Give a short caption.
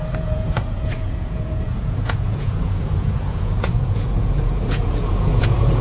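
Meat cleaver chopping and slicing into the husk of a golden coconut on a wooden stump: a series of sharp knocks at irregular intervals.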